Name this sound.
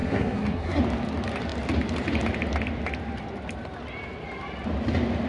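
crowd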